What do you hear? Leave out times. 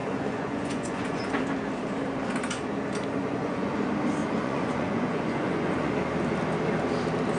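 Cabin noise of a moving electric tram: a steady running hum with a few short rattles and clicks from the car body and fittings.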